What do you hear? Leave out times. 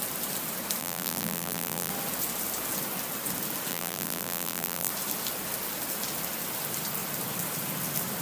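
Rain falling: a steady hiss with scattered small drop ticks.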